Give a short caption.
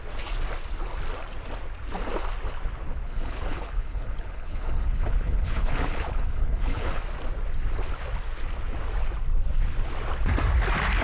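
Small waves lapping and washing on a gravel lakeshore, with wind rumbling on the microphone.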